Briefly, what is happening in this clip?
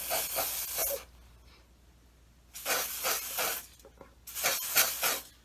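Preval aerosol sprayer spraying body paint onto the face in three hissing bursts.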